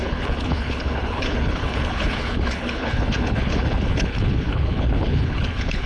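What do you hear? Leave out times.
Mountain bike being ridden over a rough trail: wind buffets the microphone in a steady low rumble, and the bike rattles and clatters over bumps in many quick knocks.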